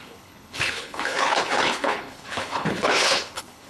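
Plastic bag packaging crinkling and rustling as cables are unwrapped and handled, in a run of short irregular rustles, the loudest about three seconds in.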